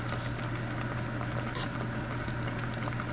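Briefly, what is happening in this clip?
Food cooking, crackling and sizzling, with a few sharp crackles over a steady low hum.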